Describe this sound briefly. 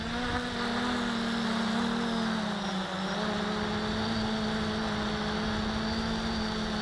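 Q450 quadcopter's electric motors and propellers whining steadily, their pitch rising and falling as it flies, with a few bursts of low rumble.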